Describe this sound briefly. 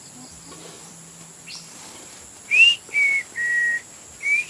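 Someone whistling a wavering tune in high, clear notes: a run of short gliding notes.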